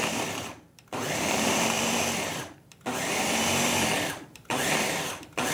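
Ninja food processor chopping cubes of cheddar cheese in pulses: the motor whirs for about a second at a time and cuts off, about five times, with brief gaps between.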